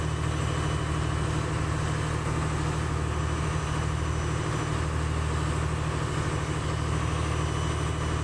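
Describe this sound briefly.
A boat's engine running steadily, a loud, even low drone with no change in speed.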